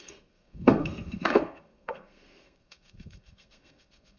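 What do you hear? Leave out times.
Cast brass mixing-valve body and its brass threaded parts handled on a stone countertop: a couple of loud knocks and clinks as pieces are set down.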